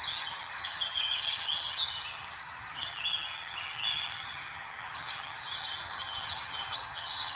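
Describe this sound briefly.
Birds singing.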